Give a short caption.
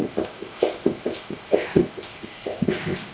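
Sneakers tapping on an exercise mat and floor during mountain climbers.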